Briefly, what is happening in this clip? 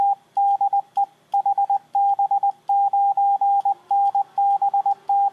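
Morse code (CW) keyed with an iambic paddle and heard as the sidetone of an Elecraft K3S transceiver. A single steady tone switches on and off in a quick run of dots and dashes.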